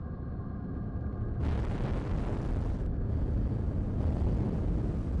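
Very loud, distorted low rumble; about a second in, a harsh hissing noise cuts in over it and the whole sound gets louder.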